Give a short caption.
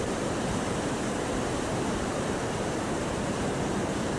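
Whitewater rapids rushing in a loud, steady wash close to the microphone.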